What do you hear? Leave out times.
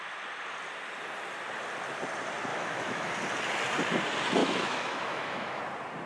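Boeing 747-400's four jet engines at takeoff power, a loud jet roar with a high whine that sags slightly in pitch as the airliner rolls past and lifts off.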